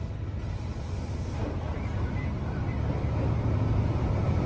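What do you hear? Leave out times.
KTM diesel locomotive 23109 running as it rolls along the platform toward the listener and passes close by, getting steadily louder: a low steady engine hum under the rumble of wheels on the rails.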